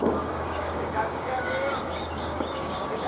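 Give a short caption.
Open-air ambience at a cricket ground with scattered faint calls.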